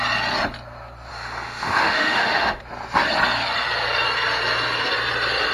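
Carpet-cleaning vacuum motor running with a steady rushing sound over a low hum. The rush drops away twice, for about a second near the start and again briefly around three seconds in, with a couple of small knocks.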